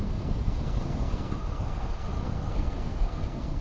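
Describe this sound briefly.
Steady wind rushing over the camera microphone of a KTM 390 Adventure X motorcycle at road speed, with the bike's single-cylinder engine running beneath it.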